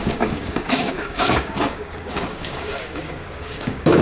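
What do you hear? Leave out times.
A cardboard case being handled and shrink-wrapped trading-card boxes set down and stacked on a table: irregular rustling and knocks.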